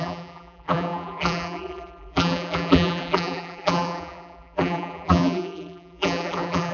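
Metal-plated tap shoes striking a hard studio floor in a tap dance routine: clusters of quick sharp taps and heavier stamps in a repeating rhythm.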